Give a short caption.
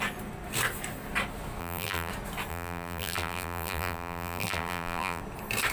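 Kitchen knife chopping celery stalks on a plastic cutting board.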